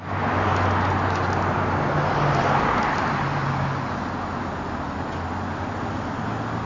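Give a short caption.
Fire engine's diesel engine running as the truck pulls slowly out of the station.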